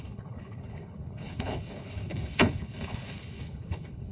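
Small wooden fishing boat at the water: a steady low rumble with water swishing, and one sharp knock about two and a half seconds in.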